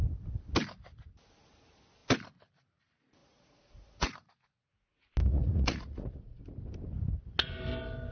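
Four sharp rifle shots from precision long-range rifles, with wind buffeting the microphone between them. Near the end a steel target plate rings after being hit.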